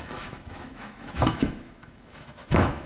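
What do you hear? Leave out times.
Wooden wall panelling being handled: a scraping rustle.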